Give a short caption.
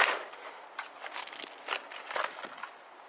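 HPI Ion MT 1/18-scale RC monster truck's brushed electric motor and drivetrain whining in repeated bursts of throttle, the pitch rising and falling with each burst.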